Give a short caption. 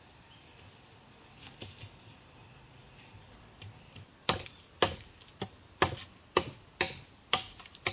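A machete chopping wood.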